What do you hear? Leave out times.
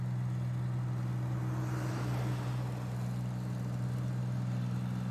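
Rice combine harvester's engine running at a constant speed as it cuts through the paddy, a steady low hum that holds one pitch.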